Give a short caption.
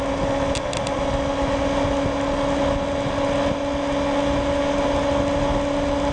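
Honda Ruckus scooter engine pulling along a road, with road and wind noise.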